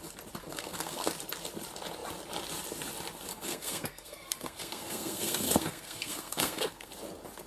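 Rustling and handling of a fabric diaper backpack and its contents, with small clicks and scrapes, as a zippered pouch is pulled from its back compartment.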